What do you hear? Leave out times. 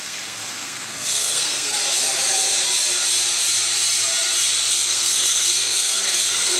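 A power tool running in the workshop.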